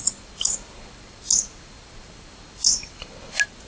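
Computer keyboard keys being pressed: about six short, sharp clicks at irregular spacing as entries are typed and confirmed.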